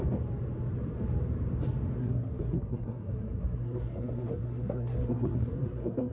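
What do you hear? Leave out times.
Cabin noise inside a 700-series Shinkansen train running slowly into its terminal station: a steady rumble and hum from running gear and motors.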